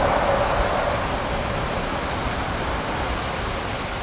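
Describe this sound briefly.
Insects chirring in a steady, high-pitched drone.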